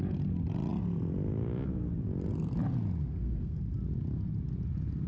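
Motorcycle engines running at idle close by, with one engine revved up and down between about a half and two and a half seconds in.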